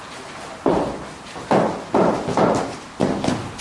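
Footsteps of a bowler's run-up on the artificial-turf floor of an echoing indoor cricket net hall: about five heavy thuds over three seconds as he runs in to deliver with a sidearm ball thrower.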